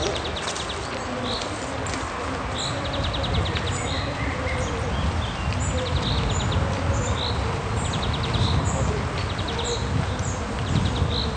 Kornik, arboretum at the castle - at the path through arboretum
bells from a nearby church. a faint shreds of megaphone voice carried by the wind from a great distance. birds chirping away.